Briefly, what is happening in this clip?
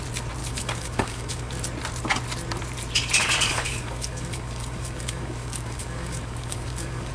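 Hands patting and pressing raw ground-beef meatloaf mixture into shape in a glass baking dish: faint, scattered soft pats and squishes over a steady low hum.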